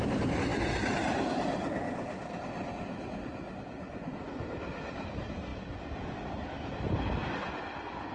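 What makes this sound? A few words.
freight train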